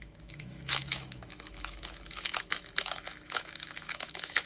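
Plastic-foil Pokémon card booster pack wrapper crinkling as it is torn open by hand, irregular crackles, loudest about a second in and near the end.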